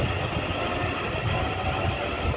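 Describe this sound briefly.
Two coupled Class 350 Desiro electric multiple units pulling away and receding, their sound fading steadily, with a faint whine rising in pitch.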